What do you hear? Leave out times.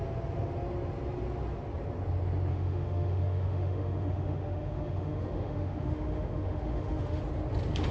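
Interior ride sound of a Scania K320UA articulated city bus under way: a steady low engine and drivetrain rumble with whining tones over it, and a few knocks and rattles from the body.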